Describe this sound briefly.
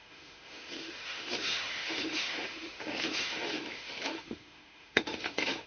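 A metal spoon stirring dark sugar syrup in a wok, scraping and clinking against the pan in irregular bursts.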